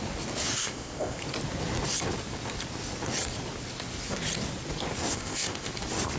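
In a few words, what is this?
paper handling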